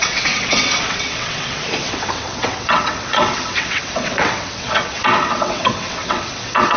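Wrench working on the steering tie-rod end's nut: irregular sharp metallic clicks and clanks with a short ring, in small clusters about two and a half seconds in, once more loudly mid-way, and a quick run near the end.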